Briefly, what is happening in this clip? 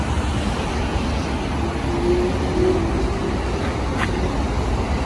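Steady rumble and hiss of a JR East 209 series 500 electric commuter train around a station platform.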